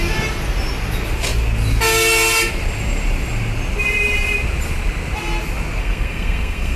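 Bus and truck engines running in heavy traffic, with a loud vehicle horn blast of under a second about one and a half seconds in and a shorter horn toot about four seconds in.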